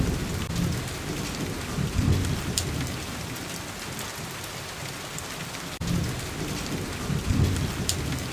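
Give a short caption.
Steady rain with muddy floodwater running across a paved road.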